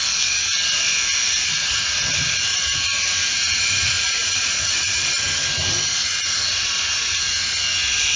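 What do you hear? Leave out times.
Enchen BlackStone three-head rotary electric shaver running with a steady high buzz as it shaves along the jaw and chin.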